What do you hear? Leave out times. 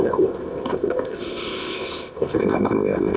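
Scuba diver breathing through a regulator underwater.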